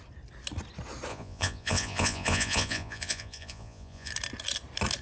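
Sharp metallic taps and clinks of a hammer striking a Pecker aid-climbing hook against the tightly inflated G7 Pod portaledge, an attempt to puncture it. The taps come in a quick run from about one and a half seconds in, and again in a short cluster near the end.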